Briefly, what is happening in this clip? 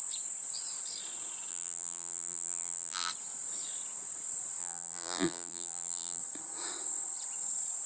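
Steady high-pitched buzzing of insects, with scattered faint clicks and one sharp click late on.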